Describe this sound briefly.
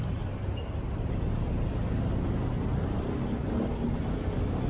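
A vehicle running: a steady low rumble with no distinct knocks or events.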